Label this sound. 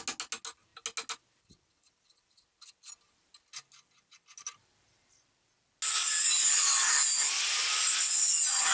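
metalworking tools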